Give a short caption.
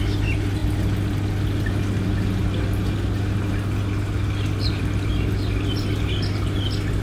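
Water trickling in aquarium filters over a steady low hum.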